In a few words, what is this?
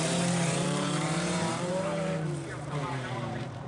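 race car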